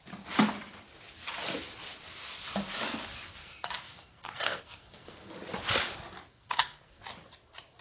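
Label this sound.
trowel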